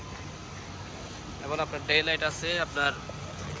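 A voice speaking for about a second and a half in the middle, over a steady low rumble.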